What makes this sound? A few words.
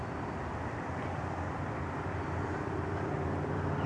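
engine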